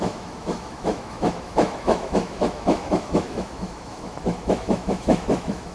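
GWR 56xx class 0-6-2 tank locomotive working under steam: a run of sharp exhaust beats over a steady hiss, about two a second at first and quickening to about four a second, with a brief break just past the middle before the beats resume.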